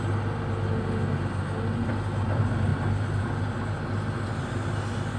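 Diesel engine of a Kobelco hydraulic excavator running steadily with a low, even hum.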